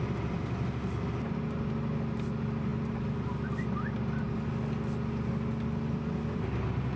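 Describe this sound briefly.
Deutz-Fahr Agrotron MK3 150 tractor's six-cylinder 7.1-litre Deutz diesel engine running steadily while pushing a front snowplow through snow, heard from on board.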